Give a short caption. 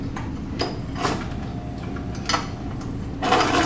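Irregular clicks, knocks and small rattles of a sheet-metal power-supply enclosure being handled and fitted back onto a resuscitator's stand, in scattered clusters over a steady low hum.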